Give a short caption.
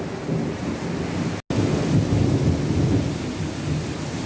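Heavy rain pouring steadily in a thunderstorm.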